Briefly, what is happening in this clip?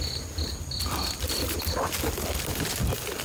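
Insects chirping outdoors.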